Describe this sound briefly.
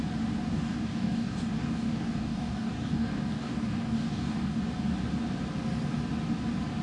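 Steady hum of a laboratory fume hood's exhaust fan, a low even drone with a faint hiss over it.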